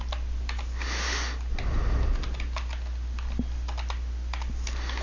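Computer keyboard typing: faint, irregularly spaced keystrokes.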